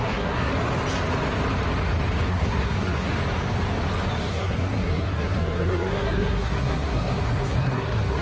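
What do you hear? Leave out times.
Steady road traffic: motorcycle and scooter engines and cars passing continuously, a dense low engine noise that never lets up.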